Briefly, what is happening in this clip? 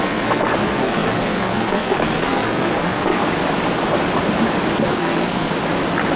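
Water lapping and splashing against a boat's hull: a steady wash with many small irregular splashes and slaps.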